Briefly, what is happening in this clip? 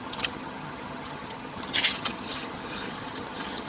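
Paper rustling and crackling as a page of a spiral-bound sketchbook, covered in dried paint dabs, is handled and turned: a few short crisp rustles and clicks over a steady faint hiss.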